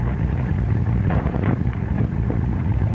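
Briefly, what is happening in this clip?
Motor vehicle engine running.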